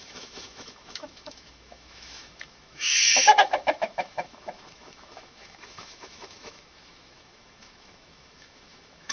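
Chickens clucking softly. About two and a half seconds in, a loud squawk breaks into a quick run of about eight clucks that die away within a second and a half. There is a single short click about eight and a half seconds in.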